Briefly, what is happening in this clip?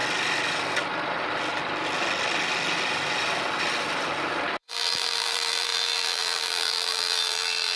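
A chisel scraping a spinning wooden blank on a homemade lathe driven by a washing-machine motor.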